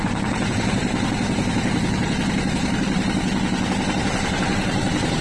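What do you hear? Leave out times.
Tandem-rotor Boeing CH-47 Chinook helicopter hovering low, its rotors beating rapidly in a loud, steady din.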